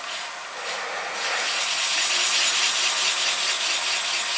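0000 steel wool loaded with metal polish rubbed in small circles over the cast-iron sole of a Stanley No. 5 hand plane: a faint, steady scrubbing hiss as the flattened sole is polished to a hazy mirror finish.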